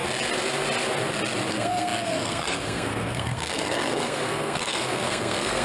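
Son Uva Digger monster truck's supercharged V8 running loud, its revs rising and falling a few times as it drives the floor.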